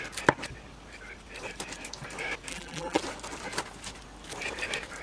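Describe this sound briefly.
Silicone spatula stirring softened butter, sugar and eggs in a glass bowl: wet squishing and scraping, with irregular clicks of the spatula against the glass.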